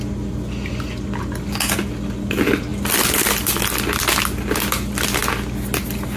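Crunchy rolled tortilla chip (Chipoys Fire Red Hot) being bitten and chewed close to the microphone, with crinkling of the foil snack bag; the crunching starts about one and a half seconds in, is loudest a little past the middle and trails off.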